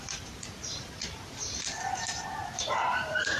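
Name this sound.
rooster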